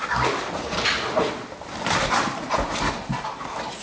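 A Rottweiler making short, irregular vocal sounds, a run of whines and low barks, while it moves to its ball.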